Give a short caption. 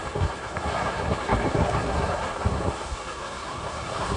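Distant gunshots echoing over the city.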